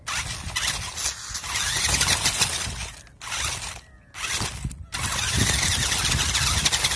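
Onboard sound of an RC off-road truck driving over gravel: drivetrain whine and tyres crunching on stones, heard up close. It runs in long bursts and cuts out briefly three times in the middle.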